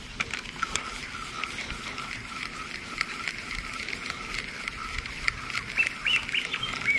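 Spinning reel being wound in on a lure retrieve: a rhythmic whirring that rises and falls with each turn of the handle, with light clicks.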